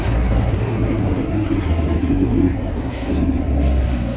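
City bus running, heard from inside the cabin: a steady low engine and road rumble with a faint whine that slowly falls in pitch.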